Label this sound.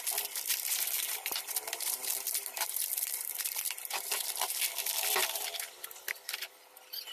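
plastic wrapper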